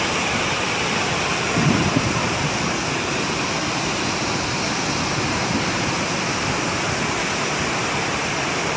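Bogatha waterfall in full spate, a broad curtain of water pouring over rock ledges: a steady, even rush of falling water.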